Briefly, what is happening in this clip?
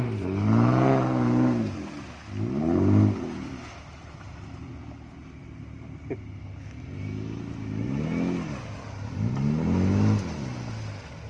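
Jeep Wrangler Rubicon engine revving hard again and again under load as it drives through mud and water. Each rev rises and falls in pitch.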